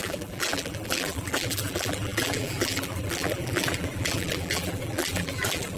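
Irregular light clicks and taps, a few a second, over a low steady hum: handling noise as a kite is rigged and its line tied on.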